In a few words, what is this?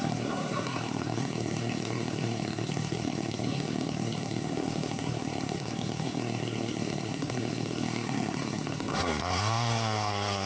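chainsaw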